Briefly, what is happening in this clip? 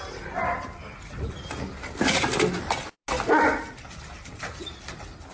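An animal calling in a series of short cries.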